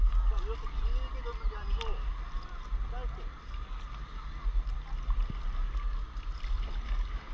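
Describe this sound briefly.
Steady low wind rumble on the microphone over water lapping at a stand-up paddleboard, with faint, indistinct voices in the background.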